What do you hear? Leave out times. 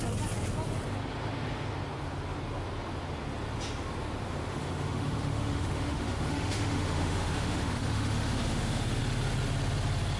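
Inside a Nissan Diesel KC-RM route bus, its 6.9-litre FE6E six-cylinder diesel running slowly and idling with a steady low drone.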